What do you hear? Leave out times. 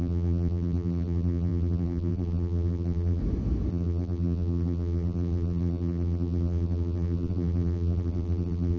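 Boeing 757-200's jet engines heard from inside the passenger cabin.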